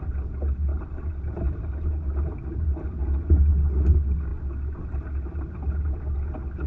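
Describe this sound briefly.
Wind buffeting the microphone with a fluctuating low rumble, over water rushing along the hull of a Thistle sailing dinghy under way.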